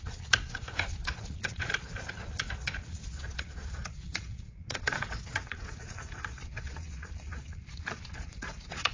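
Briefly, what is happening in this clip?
Scattered metal clicks and clinks of bolts, spacers and hand tools being handled and worked on a dirt bike's motor mounts.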